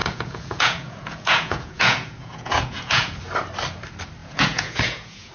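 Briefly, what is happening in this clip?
Plastic tablet case being handled on a hard table: scattered clicks, taps and light scrapes.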